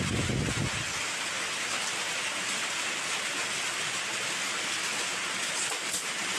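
A steady hiss with low rumbling in the first second and two sharp clicks about six seconds in.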